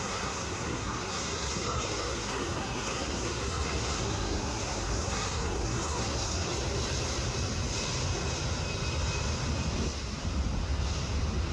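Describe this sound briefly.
Airbus A330 jet airliner's twin turbofan engines at high thrust on the takeoff roll.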